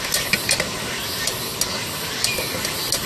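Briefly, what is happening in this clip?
Stainless steel Zebra lunchbox being handled: sharp metal clicks and clinks from its wire latch clips and lid.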